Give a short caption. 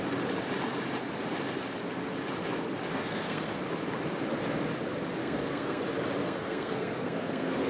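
Gusty wind buffeting the microphone over choppy river water, with a faint low steady engine hum underneath.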